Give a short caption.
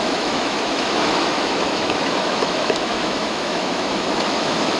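Steady rushing noise.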